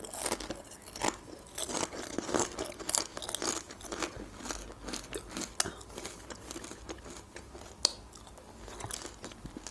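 A person chewing crunchy fried snack food, with many irregular crisp crunches and bites.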